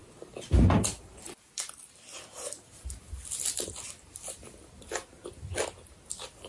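Close-up eating sounds of a person chewing and biting crunchy food taken by hand, in scattered short crackles. There is one louder dull thump about a second in.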